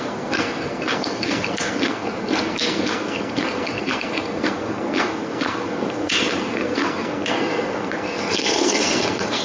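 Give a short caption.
Close-miked eating sounds: a man chewing and biting meat from a stone pot of sundae gukbap (Korean blood-sausage soup), with many wet clicks and smacks.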